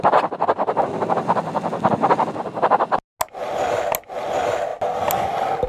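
Chalk scratching on a chalkboard in quick, dense strokes. About two and a half seconds in it breaks off briefly, then gives way to a steadier rubbing scrape with a few sharp ticks.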